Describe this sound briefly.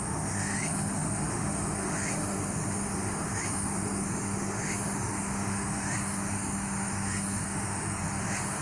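Insects trilling steadily over a low, steady hum.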